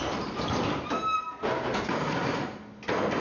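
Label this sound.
train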